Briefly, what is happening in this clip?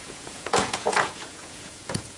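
Scattered small clicks and taps of cable and plastic parts being handled as an mAs probe's lead is plugged into the USB port of an RTI Mako meter base unit. A few sharp knocks stand out.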